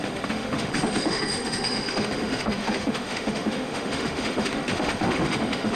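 Continuous dense clattering, many small irregular knocks and rattles over a low rumble, like street background clatter of wheels and footsteps.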